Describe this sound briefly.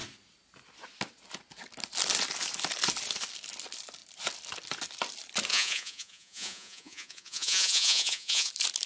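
Soft clicks and shuffling of trading cards being handled.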